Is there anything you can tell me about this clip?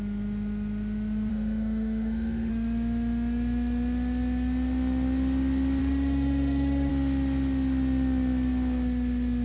Sound effects > Other mechanisms, engines, machines
Personal battery powered fan - 2
Subject : A small personal usb c battery powered fan. 4 Bladed about 5cm blade to blade. Date YMD : 2025 July 23 Early morning. Location : France indoors. Sennheiser MKE600 with stock windcover P48, no filter. Weather : Processing : Trimmed and normalised in Audacity.